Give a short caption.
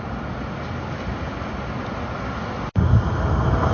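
Steady road-traffic noise of passing vehicles.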